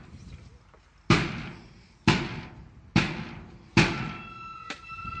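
A marching flute band's drums strike four loud single beats about a second apart, each ringing out. Flutes then come in on a held note near the end.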